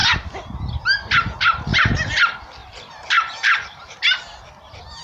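A dog yapping: a run of short, high barks, in a quick series early on and another pair around three seconds in, then a last one before it goes quiet.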